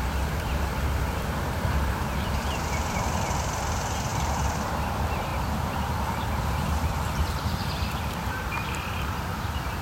Soundscapes > Nature
just a little nature
Just took a moment to sit down and record some nature sounds. recorded with my iphone
ambiance, ambience, ambient, bird, birds, birdsong, field-recording, forest, grass, nature, spring, wind